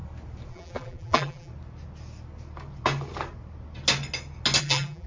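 A metal spoon clinking and scraping against a small glass dessert plate: a few sharp clinks at first, then a quick cluster of them in the last second and a half.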